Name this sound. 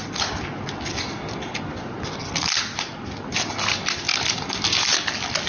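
foil wrapper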